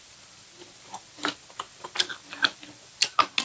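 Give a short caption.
Close-miked eating sounds: irregular wet clicks and smacks of chewing rice and braised fish, with chopsticks clicking against the rice bowl.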